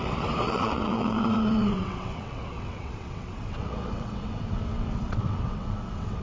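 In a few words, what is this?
model airplane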